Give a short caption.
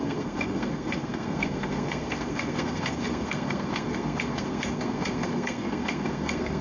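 Homemade soda-can gamma Stirling engine, heated by a light bulb, running steadily.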